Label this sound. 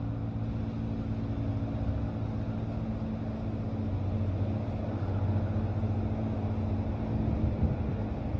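engine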